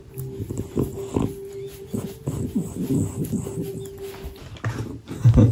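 French Bulldog making irregular short grunts and snuffles while its lips and jowls are rubbed, with a louder one near the end.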